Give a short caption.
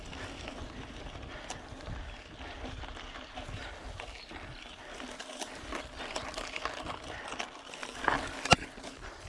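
Mountain bike riding over a bumpy dirt trail: the tyres rumble on the ground and the bike rattles and clicks over the bumps.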